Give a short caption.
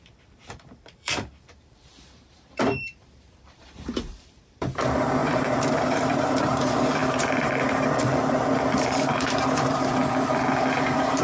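Handling sounds on a work table: a few sharp clicks and knocks.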